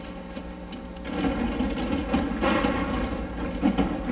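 An audience in stadium seating getting to its feet: shuffling and low crowd murmur that swells about a second in, with scattered knocks.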